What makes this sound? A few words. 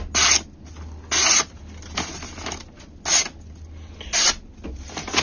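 knife cutting paper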